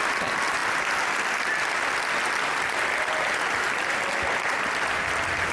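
A large audience in an auditorium applauding steadily.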